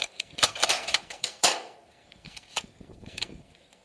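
Airsoft gunfire: a quick run of sharp cracks and snaps during the first two seconds, then a few scattered, quieter ones.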